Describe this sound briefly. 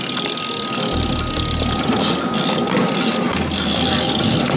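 BMX bike rolling on asphalt with the rear hub's freewheel ratchet buzzing as it coasts, broken by a few sharp knocks.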